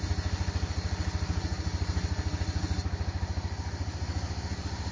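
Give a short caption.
A sawmill's diesel engine running steadily at one unchanging speed.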